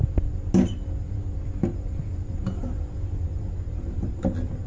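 A few light clicks and knocks from a hand handling a treble compression driver and its plastic horn on a table, the sharpest click about half a second in.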